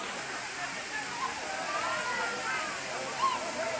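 A waterfall rushing steadily into its plunge pool, with a crowd's voices chattering over it.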